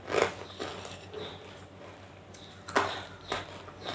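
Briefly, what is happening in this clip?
Hard white banslochan (tabasheer) pieces crunched between the teeth.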